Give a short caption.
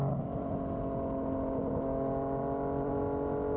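Yamaha MT-09's three-cylinder engine through a Yoshimura R55 slip-on exhaust, heard while riding. The engine note holds fairly steady with small steps up and down.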